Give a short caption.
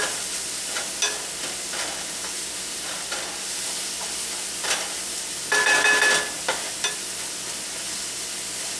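Mushrooms, onion and garlic sizzling in a frying pan, stirred and scraped with a wooden spatula.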